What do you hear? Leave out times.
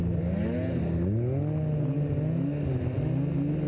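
Snowmobile engines revving, their pitch climbing and falling again and again as the sleds speed up, slow and turn, with a steady rush of wind over the camera microphone.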